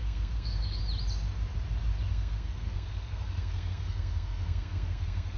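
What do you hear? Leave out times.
Birds chirping over a steady low rumble.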